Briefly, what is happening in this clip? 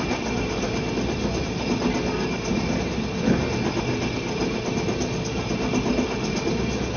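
Taffy-pulling machine running, its motor and gears giving a steady mechanical hum as its arms stretch and fold the taffy.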